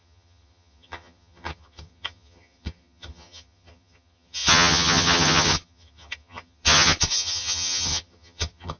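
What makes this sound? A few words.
compressed air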